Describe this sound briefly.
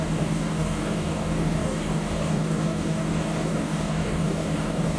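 Generator set engine running at reduced warm-up speed.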